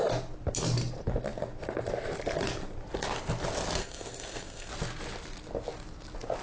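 Plastic shrink-wrap being torn off a cardboard trading card box and crumpled in the hand: irregular crinkling and crackling, loudest at the start.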